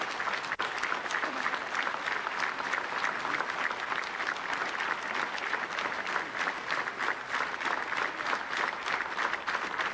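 Theatre audience applauding at the end of the performance, many hands clapping densely and steadily, with the claps falling into a fairly even rhythm.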